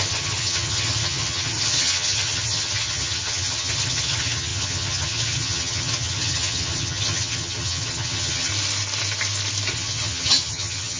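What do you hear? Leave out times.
Sliced onions frying in hot oil in a steel kadai, with a steady sizzle, stirred now and then with a metal spatula.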